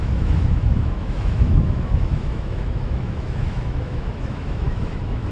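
Wind buffeting the microphone with a low rumble, over the steady wash of sea waves.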